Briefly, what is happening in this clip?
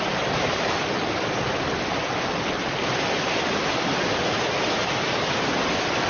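Shallow rocky stream rushing and splashing over stones, a steady unbroken rush of water.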